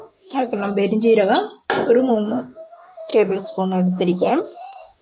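Mostly a woman talking, with a single sharp metallic clink about one and a half seconds in, as something is knocked against the pan.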